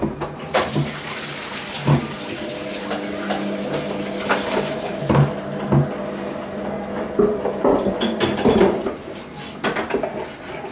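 Cockatiel's beak pecking and tapping at the lid of a plastic food container: a series of light, irregular clicks and knocks. Beneath them runs a steady hiss with a faint hum, like running water, which stops about eight and a half seconds in.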